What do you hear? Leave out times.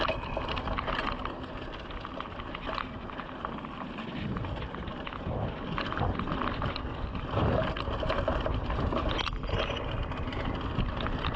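Mountain bike being ridden along a dirt forest singletrack: tyre noise on the dirt and frequent rattles and clicks from the bike over bumps, over a steady low wind rumble on the microphone.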